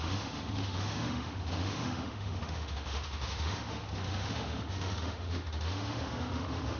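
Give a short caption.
1969 Hurst-built AMC AMX Super Stock drag car's 390 V8 starting up.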